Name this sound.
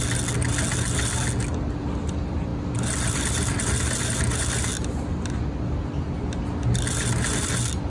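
sewing machine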